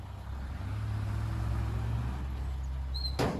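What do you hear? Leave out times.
Heavy diesel earthmoving machinery running, its engine revs rising and falling as it works.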